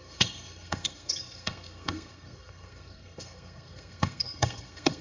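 Basketball bouncing on an outdoor concrete court during play: a run of sharp, irregular bounces, a quieter gap in the middle, then another cluster of bounces near the end.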